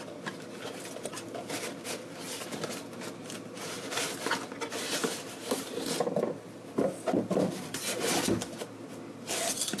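Cardboard packaging rubbing and scraping against foam packing peanuts as a boxed model is pulled out of a shipping carton. There are a few louder knocks about seven to eight and a half seconds in.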